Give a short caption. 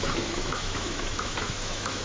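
Goat milking machine running: a steady hiss over a low hum.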